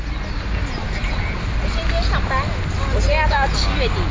碧湖公園, Taipei City - Walking through the park
A lot of people walk along the lake, Frogs sound, Insects sound, Birdsong, Traffic Sound, Aircraft flying through
4 May, 11:25